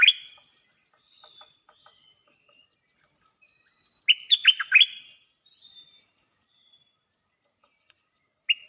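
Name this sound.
bulbul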